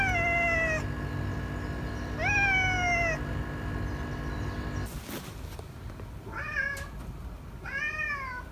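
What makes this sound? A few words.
cat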